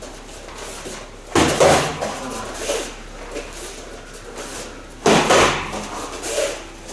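Boxing-gloved punches smacking into padded spherical training mitts: two quick one-two combinations, each two strikes about a third of a second apart, the first about one and a half seconds in and the second near the end.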